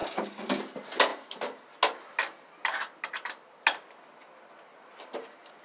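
Sharp, irregular clicks and knocks, about a dozen in the first four seconds, from a cordless drill being handled; the drill's motor is not running.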